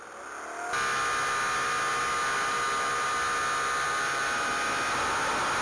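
Homemade turbojet engine running on a test stand, a loud steady roar with a high whine that comes on suddenly about half a second in and overloads the microphone.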